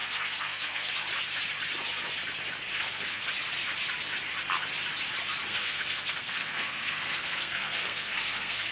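Many small splashes on a muddy river surface as a flock of birds dives and skims the water, heard as a dense, steady patter like heavy rain on water.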